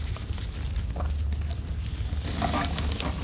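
Soft rustling and crinkling of a tulle net skirt and clear plastic packaging bags being handled in a cardboard box, with a few sharper crinkles about two and a half seconds in.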